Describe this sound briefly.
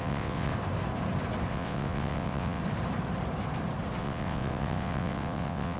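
A rain shower falling steadily: an even hiss with scattered small ticks of drops.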